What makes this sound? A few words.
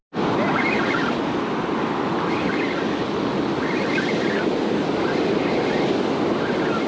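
ocean surf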